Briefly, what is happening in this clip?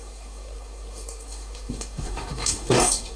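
Small clicks and handling noises of hands working on the small parts of a disassembled Bluetooth headphone.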